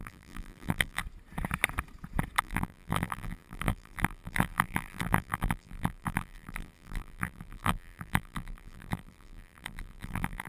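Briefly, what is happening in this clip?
Wooden dog sled running over a snow-packed trail: a constant irregular crunching and scraping from the runners on the snow, with the sled rattling. One sharper knock comes in the later part.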